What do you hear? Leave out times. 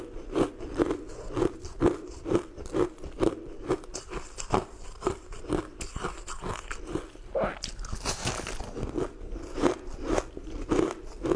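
Close-up biting and chewing of crushed coloured ice: rapid, crisp crunching throughout.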